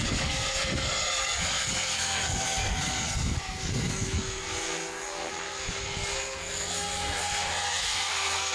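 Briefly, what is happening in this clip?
Flasher 500 radio-controlled model helicopter flying overhead, a steady rotor drone and high whine whose tone sweeps and phases as it manoeuvres.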